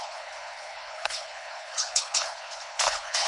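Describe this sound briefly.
Stick arc welding on a steel frame: the electrode strikes and crackles in several short bursts as tack welds are laid.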